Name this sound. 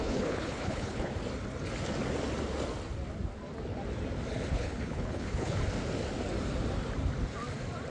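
ocean waves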